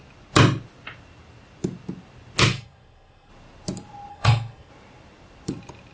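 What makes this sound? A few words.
magnetic balls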